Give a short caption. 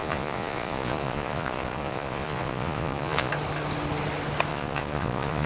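Wind buffeting the microphone over rushing water on the open water, with a few sharp ticks.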